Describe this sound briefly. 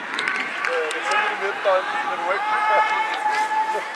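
Indistinct voices of several people talking and calling outdoors, with no words clearly made out.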